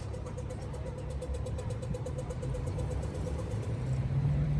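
City street traffic: a motor vehicle engine rumbling and rising in pitch as it pulls away in the second half. A fast, even, high ticking runs along with it and stops about four seconds in.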